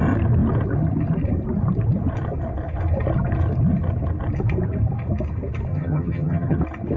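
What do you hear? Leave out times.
Muffled underwater sound as heard through a submerged camera housing: a steady low rush of moving water with many faint scattered clicks.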